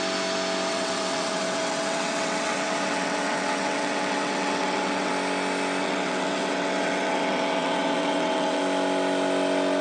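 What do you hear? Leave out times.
3D-printed turbofan model engine spinning on compressed air.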